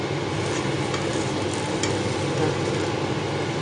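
Egg omelette softly sizzling in a frying pan over a steady low hum, with a few light touches of a spatula on the omelette as it starts cutting it.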